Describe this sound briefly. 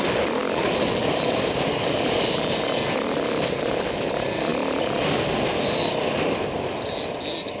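Dirt bike engine heard from on the bike, revving up and easing off as the throttle opens and closes around a motocross track.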